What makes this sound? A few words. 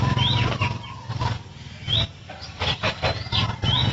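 rooster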